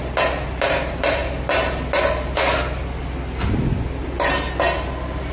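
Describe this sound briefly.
Stainless steel tumbler knocked repeatedly on a hard tabletop by a toddler.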